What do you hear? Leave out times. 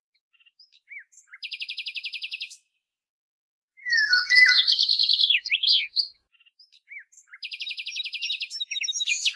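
Songbirds singing.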